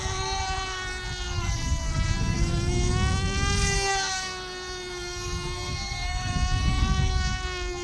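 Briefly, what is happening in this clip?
Cox TD .010 glow-fuel two-stroke model engine running at full speed in a model plane flying overhead: a thin, high, insect-like buzz that rises and falls in pitch as the plane passes back and forth. Several bursts of low rumbling noise on the microphone are louder than the engine.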